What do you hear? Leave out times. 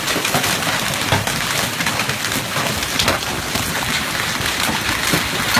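Hail falling hard in a storm: a dense, loud patter of hailstones hitting, full of sharp separate strikes, with a few louder cracks standing out now and then.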